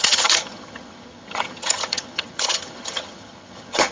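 LP record sleeves being handled: a quick cluster of rustles and taps as one album is set aside, then a few softer rustles as the next one is pulled out.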